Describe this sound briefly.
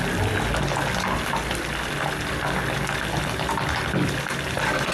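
Wooden churning stick spun back and forth between the palms in a steel pot of cooking stinging-nettle (sisnu) soup, clicking and knocking irregularly against the pot as the thick soup churns and bubbles.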